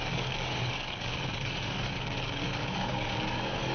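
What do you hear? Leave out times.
Skater 368 Supercat offshore racing catamaran's engines running hard at racing speed, heard from inside the closed cockpit along with hull and water noise.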